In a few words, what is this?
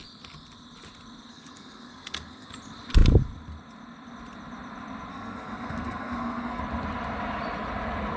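outdoor ambience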